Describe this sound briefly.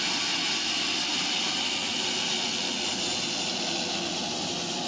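Twin-engine turboprop plane's engines and propellers running as it rolls along the runway after landing: a loud, steady rushing noise with a high whine on top.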